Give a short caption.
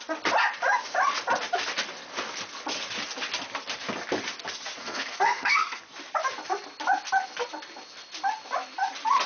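Two-week-old puppies squealing and whimpering in rapid, short, high squeaks, with scattered clicks and rustles.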